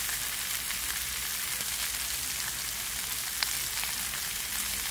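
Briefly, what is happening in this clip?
Bone-in beef short ribs (uwdae-galbi) sizzling steadily on an iron griddle plate, with a few small ticks.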